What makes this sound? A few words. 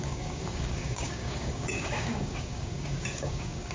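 fork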